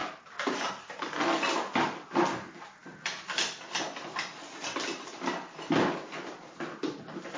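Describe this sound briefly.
Objects being handled and shifted on a tabletop: irregular clicks, knocks and rustling.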